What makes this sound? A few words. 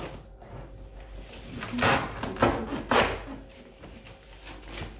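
playpen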